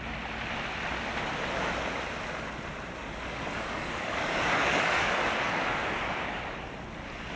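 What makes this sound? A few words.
waves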